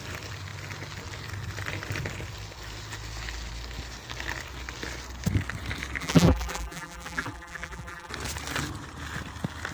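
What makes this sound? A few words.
bicycle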